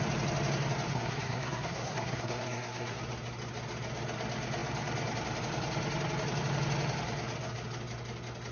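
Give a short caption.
Industrial sewing machine stitching a seam on an upholstery cover in long runs, speeding up and slowing down.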